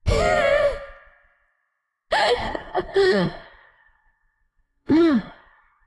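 A young woman's wordless, breathy vocal sounds: three short, sigh-like calls. Each starts suddenly and fades within about a second, and the middle one comes in two parts.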